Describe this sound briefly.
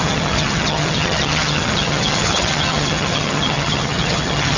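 Footsteps of people walking a forest trail: scattered small crunches and knocks over a steady outdoor hiss, with a thin high tone held throughout.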